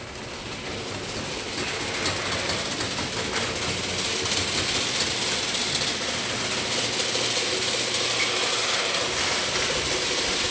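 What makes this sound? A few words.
garage door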